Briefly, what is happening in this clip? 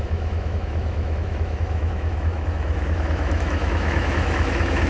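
Mercedes-Benz SK 2544 tipper's V8 diesel engine idling steadily.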